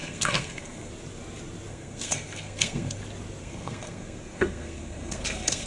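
Water splashing and dripping softly as hands swish enoki mushrooms around in a steel bowl of water to wash them, in a few short, scattered sloshes.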